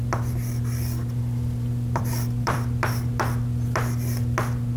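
Chalk writing on a blackboard: a series of sharp, irregular taps as the chalk strikes the board, with light scratching strokes between them, over a steady low hum.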